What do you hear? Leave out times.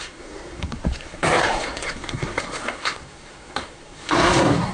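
Rubble and broken tile pieces being scraped up off a stone floor and tipped into a metal wheelbarrow. A run of dense scraping comes first.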